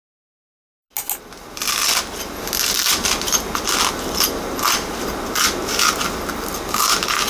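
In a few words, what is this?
water tap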